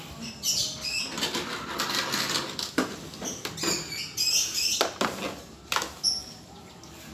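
Rustling handling noise from the phone moving against clothing, with scattered light knocks and clicks.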